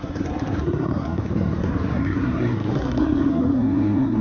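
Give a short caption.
KTM 350 SX-F motocross bike's single-cylinder four-stroke engine being ridden hard.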